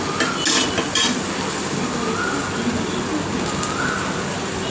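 Metal spatula clinking and scraping against a steel pressure cooker a few times in the first second and a half, over the steady sizzle of onions and spices frying in oil.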